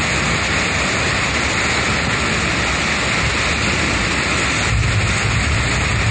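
Heavy wind-driven rain falling in a severe storm, a steady hiss. About four and a half seconds in, a low rumble joins it and carries on.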